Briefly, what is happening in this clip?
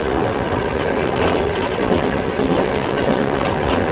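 Passenger train running along the track, a steady rolling rumble with the wheels clacking now and then over the rails.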